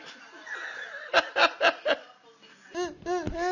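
Hearty laughter in four quick bursts. About two and a half seconds in, a toddler's high-pitched, drawn-out vocalising follows.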